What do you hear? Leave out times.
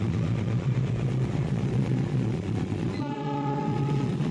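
Diesel passenger train approaching and passing close by.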